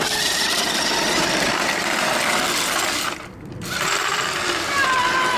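Small electric motor and gears of a remote-control Ferrari Enzo toy car whirring as it drives on the asphalt driveway. It cuts out briefly a little under three and a half seconds in, then starts whirring again.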